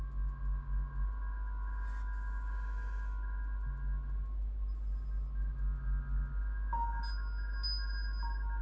lippstadt, light promenade, installation the mediator
the installation is part of the project light promenade lippstadt curated by dirk raulf
further informations can be found at:
sound installations in public spaces
17 October 2009, 14:18